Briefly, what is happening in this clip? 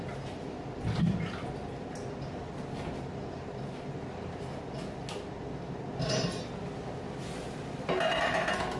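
Stainless steel colanders and pots knocking and clinking at irregular intervals as tomatoes are handled, a few strikes leaving a short metallic ring, with water splashing from tomatoes being washed in a sink.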